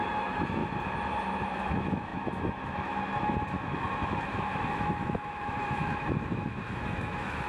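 Iron ore train's steel hopper wagons rolling past on the rails: a steady heavy rumble broken by irregular clacks and knocks of wheels over the track. A steady high whine runs along with it and stops about two-thirds of the way through.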